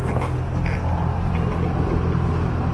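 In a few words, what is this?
machine hum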